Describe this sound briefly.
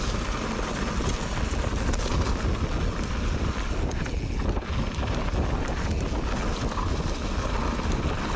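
Wind buffeting the action camera's microphone, mixed with the rumble of a mountain bike's tyres rolling fast down a dirt trail.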